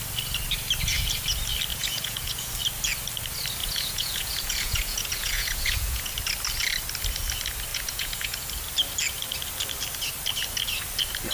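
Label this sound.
bird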